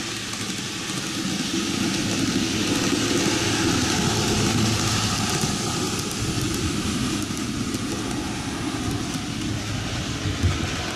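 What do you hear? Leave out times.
TOMIX N-gauge model trains running on track.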